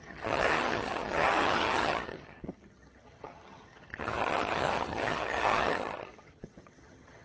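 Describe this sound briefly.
Ski edges scraping across firm groomed snow with each turn.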